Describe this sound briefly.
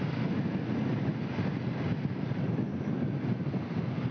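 Hero Splendor single-cylinder motorcycle under way at steady speed: engine, tyre and wind rush blending into one steady noise on the bike-mounted microphone.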